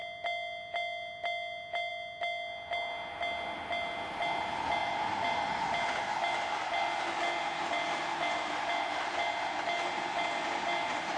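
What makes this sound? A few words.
crossing bell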